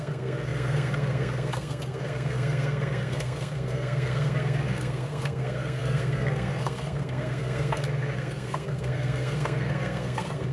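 Harbor Freight electric cement mixer running: a steady motor hum while the turning drum tumbles wet sacked concrete mix, with scattered irregular knocks and scrapes as clumps fall off the paddles.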